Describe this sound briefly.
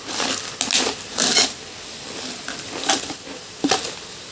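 Pringles potato chips crunching and crackling in short, sharp bursts.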